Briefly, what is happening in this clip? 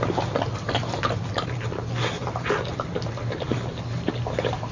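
Mother boxer dog licking and chewing at a newborn puppy's amniotic sac: irregular wet licks, slurps and mouth smacks, over a steady low hum.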